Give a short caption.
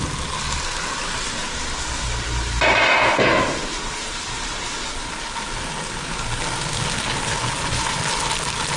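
Tomato sauce frying in a pot on a gas stove.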